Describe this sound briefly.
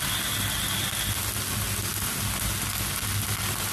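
Sweet jaggery cheela batter frying in desi ghee in a nonstick pan, a faint steady sizzle with small scattered pops and crackles.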